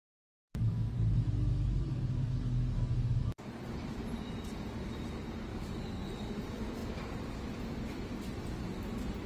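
Road traffic after a moment of silence: a loud, deep rumble of vehicle engines in stop-and-go traffic for about three seconds. It changes suddenly to a steadier hiss of city street traffic.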